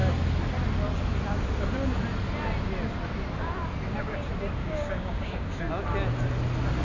traffic in the morning time at a busy crossing downtown
soundmap international
social ambiences/ listen to the people - in & outdoor nearfield recordings
granville street corner robson